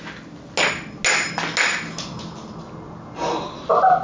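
A metal meat-tenderizer mallet striking a banana frozen rock-hard in dry ice on a cutting board: three sharp knocks about half a second apart, each with a brief metallic ring, then a fainter knock. A short vocal exclamation comes near the end.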